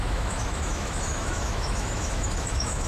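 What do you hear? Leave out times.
Open-air ambience: a steady low rumble of wind.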